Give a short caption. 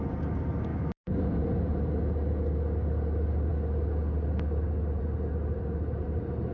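Steady jet airliner cabin noise at cruise: engine and airflow roar with a strong deep drone.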